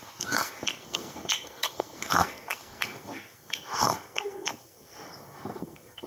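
Soft chewing and munching mouth sounds: a handful of louder chomps among quick clicks and smacks.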